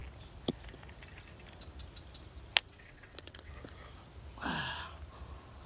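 A hooked snakehead flopping on dry ground, with two sharp taps about a half and two and a half seconds in and a few lighter ticks after. About four and a half seconds in comes a breathy, falling grunt from the angler.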